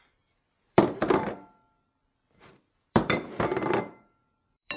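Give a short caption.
Small stainless-steel toy pots and pans clinking and clattering as they are picked up and set down on a toy stove, in separate bursts with short silences between. A few light taps leave a brief, clear metallic ring that dies away.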